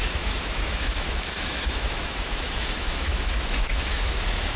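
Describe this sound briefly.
Wind rumbling on a helmet camera's microphone, with scattered faint scuffs and clicks from a climber moving over limestone and handling quickdraws and rope.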